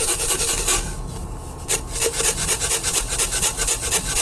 Sound effects > Objects / House appliances
TOONShake-Blue Snowball Microphone, CU Salt Shaker Nicholas Judy TDC
Salt shaker shakes.
Blue-brand, shake, Blue-Snowball, foley, salt, shaker